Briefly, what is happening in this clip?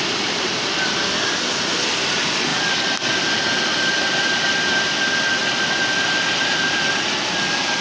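River rapids rushing steadily.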